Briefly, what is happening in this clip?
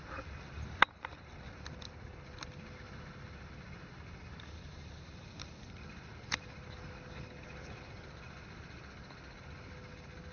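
Handheld camera noise while walking on a gravel trail: a low steady rumble.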